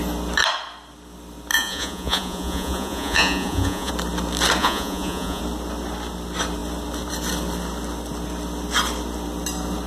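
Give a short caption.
Metal serving spatula, fork and knife clinking against a glass baking dish and ceramic plates.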